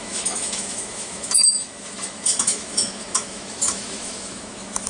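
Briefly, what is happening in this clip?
Scattered small clicks, taps and scrabbling of a blue-crowned conure climbing about its cage and a hanging toy with a bell.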